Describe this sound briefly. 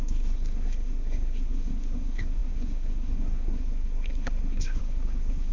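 Close-up biting and chewing of a sauced chicken wing, with small mouth clicks here and there, over a steady low hum.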